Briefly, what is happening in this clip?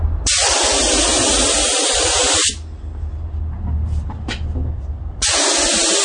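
HVLP spray gun spraying a lacquer sanding coat in two hissing bursts.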